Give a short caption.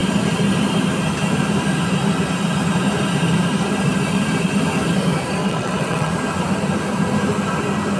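Gulab jamun deep-frying in a large karahi of ghee: a steady, loud bubbling sizzle with a low rumble underneath.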